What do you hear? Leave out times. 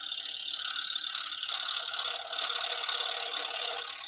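Axminster Trade scroll saw cutting thin hardwood.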